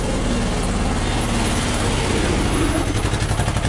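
A motor vehicle's engine running steadily, with a low hum under a steady wash of noise.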